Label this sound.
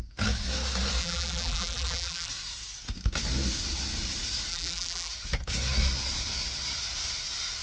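power driver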